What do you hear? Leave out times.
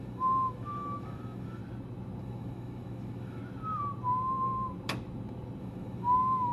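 A person whistling a slow tune in a few short and held notes with gaps between them, over a steady low hum.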